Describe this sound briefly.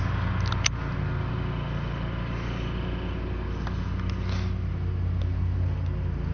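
Spinning reel being cranked in an even, fast rhythm while a lure is retrieved, over a steady low hum.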